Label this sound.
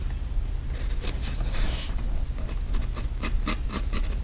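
pen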